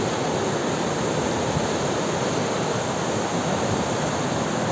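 Fast mountain river rushing through rapids over boulders: a steady, even rush of whitewater.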